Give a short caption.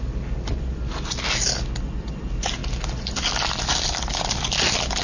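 Foil trading-card pack wrapper being torn open and crinkled by hand.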